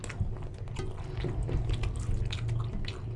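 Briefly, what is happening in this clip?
Close-miked wet squelching and squishing of fingers kneading rice into a thin, oily fish curry, with many small wet clicks, interleaved with the smacking of mouthfuls being chewed.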